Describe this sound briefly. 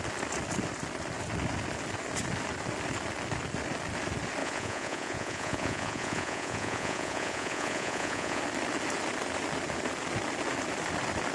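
Steady rain falling on pond water and grass, with an uneven low rumble underneath.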